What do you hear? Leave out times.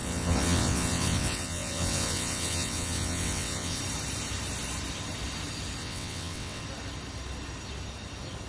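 ALn 668 diesel railcar train passing close at speed.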